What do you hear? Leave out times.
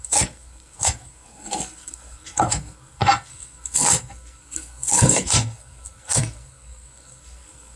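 Kitchen knife chopping greens on a cutting board.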